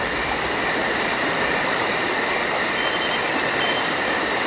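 Night insect chorus: crickets chirping in an even, fast pulse of about six chirps a second over a steady high insect drone.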